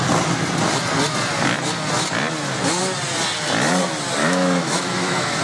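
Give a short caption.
Several motocross bikes running and revving together, their engine pitch rising and falling constantly.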